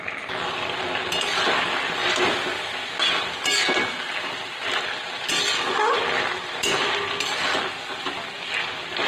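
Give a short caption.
A watery mustard-poppy vegetable curry bubbling and sizzling in a metal kadai as it cooks down, stirred with a metal spatula.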